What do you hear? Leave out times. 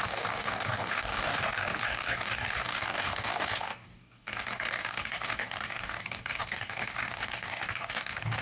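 Fast typing on a NeXT non-ADB keyboard with lubed Alps SKCM Black (Pine) switches and Alps keycaps: a rapid run of key clicks. After a couple of faint clicks.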